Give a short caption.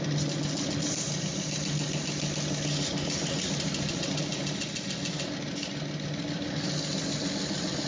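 Homemade flywheel magnet-engine rig running: its small electric motor and heavy steel flywheel give a steady mechanical hum that slowly grows louder.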